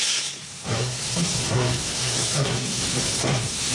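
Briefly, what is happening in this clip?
Canadian Pacific 2-8-0 steam locomotive 3716 starting off.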